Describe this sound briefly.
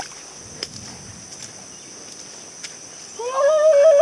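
Footsteps squelching and splashing through mud and shallow water, over a steady high drone of jungle insects.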